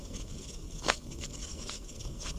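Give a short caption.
Dry hillside ambience.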